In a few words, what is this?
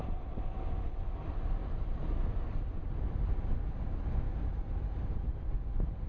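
wind noise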